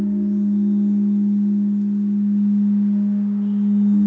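Singing bowl held in a steady low drone: one sustained tone with faint overtones that neither fades nor changes pitch.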